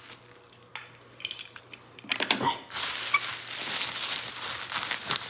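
Crinkling of packaging, with light clicks and knocks as small plastic toy train cargo cars are handled and set down on a countertop. It starts almost silent; the clicks begin about half a second in, bunch together near the middle, and steady crinkling follows.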